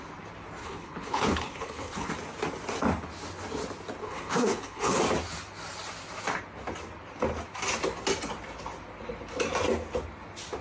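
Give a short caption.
Cardboard router box being handled and opened on a table: scattered knocks, taps and scrapes of the box and its lid, with a few longer sliding sounds.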